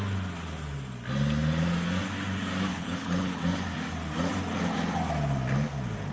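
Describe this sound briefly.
Off-road jeep's engine revving hard again and again while it climbs a muddy trail.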